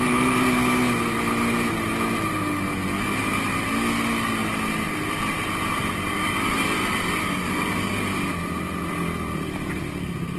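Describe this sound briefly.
Honda sport ATV engine running as it is ridden across sand.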